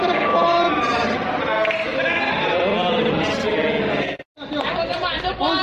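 People's voices, some held in long, wavering tones. The sound cuts out suddenly for a moment about four seconds in, then voices resume.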